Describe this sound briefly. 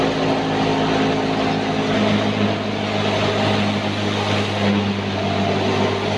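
Tractor-driven wheat thresher running steadily under load, the tractor engine and the spinning threshing drum making a continuous hum as wheat straw is fed in and chopped straw is blown out.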